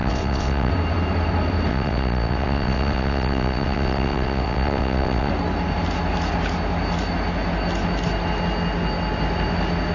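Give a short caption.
V/Line A class diesel-electric locomotive running at low speed while shunting, its EMD two-stroke diesel engine giving a steady, deep hum.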